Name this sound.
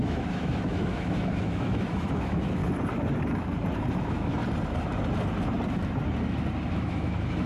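steam train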